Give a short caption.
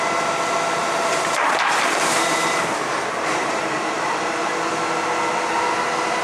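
Rear-loader garbage truck with an UrBin body working at the bins, its engine and hydraulics running with a steady hum.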